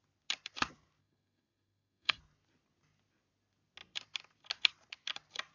Sound effects > Objects / House appliances
CMPTMisc Cinematis RandomFoleyVol5 Peripherals Laptop USB PlugIn&Out
Crunchy, metallic USB plug-in/out sounds with crisp contact and release transients. This is one of the several freebies from my Random Foley | Vol.5 | Peripherals | Freebie pack.
plug, unplug, metallic, transient, laptop, foley, crunchy, peripheral, USB, contact